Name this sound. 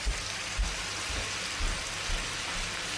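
frying food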